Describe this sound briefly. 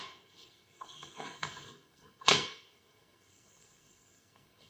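Telescopic antenna of a vintage Monark Samarkand portable radio being swung up and pulled out.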